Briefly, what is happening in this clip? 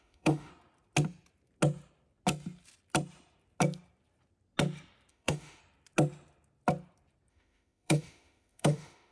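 Heavy blows chopping into wood: a few scattered knocks.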